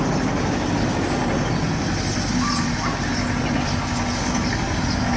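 Belarus 825 tractor's diesel engine running steadily at a distance as it pulls a loaded cassava trailer away, with a few short chirps over it.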